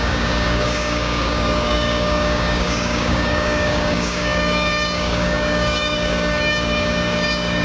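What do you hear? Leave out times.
5-axis CNC router running, its spindle and bit milling a large block: a steady machine noise with several constant tones, and a few faint brief high ticks now and then.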